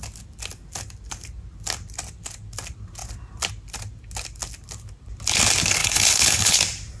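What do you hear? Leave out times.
Stickerless 3x3 speed cube turned by hand: a string of separate plastic clicks as the layers are turned one move at a time.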